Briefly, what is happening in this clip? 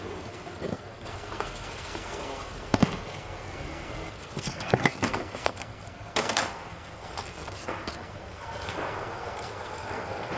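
Restaurant kitchen clatter: scattered sharp knocks and clinks of bowls and utensils.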